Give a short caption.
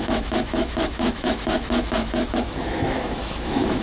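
Wooden graphite pencil shading on drawing paper.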